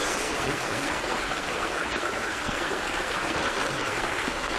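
A stream running: a faint, steady rush of flowing water.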